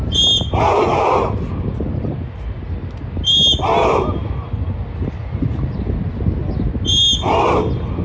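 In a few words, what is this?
group shout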